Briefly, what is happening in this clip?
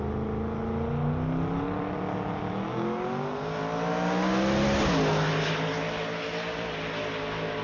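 Twin-turbocharged 454 cubic-inch V8 of a Holden Monaro drag car.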